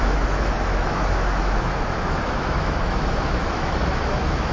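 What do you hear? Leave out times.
Street traffic: cars driving past at low speed, with one vehicle passing close and loud.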